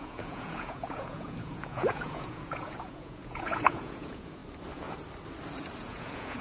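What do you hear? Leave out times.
A fishing reel being wound in bursts with rustling of rod and line as a hooked burbot is brought in to the bank, over crickets chirping steadily.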